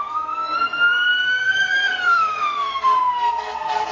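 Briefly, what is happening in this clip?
Fire truck sirens wailing, their pitch falling slowly and swooping back up in long sweeps, more than one at a time.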